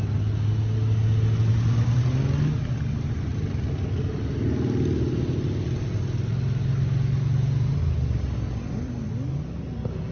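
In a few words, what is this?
motorcycle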